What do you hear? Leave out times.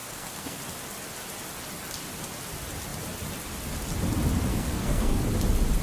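Steady rain falling, with thunder rumbling in the background.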